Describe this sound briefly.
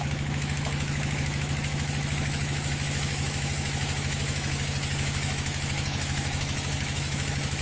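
Horizontal band sawmill running steadily, its blade cutting lengthwise through a teak log: a continuous machine drone with cutting hiss.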